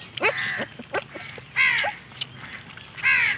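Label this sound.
animal calls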